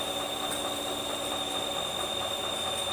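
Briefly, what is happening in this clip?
Small shop hydraulic press running under load, a steady high whine over a lower hum, as it presses the shaft out of a crawler crane's track roller.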